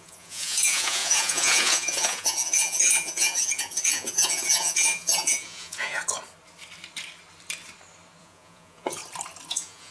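Metal teaspoon stirring brown cane sugar into rum in a ceramic mug to dissolve it: a quick, dense run of ringing clinks against the mug's sides that stops about halfway through. A few light knocks and clicks follow as packets and bottles are handled.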